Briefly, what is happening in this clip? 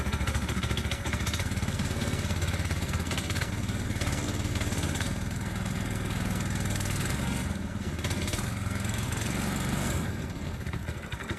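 Small single-cylinder gas engine of a track sled running cold, with a little throttle given: the engine does not like the cold.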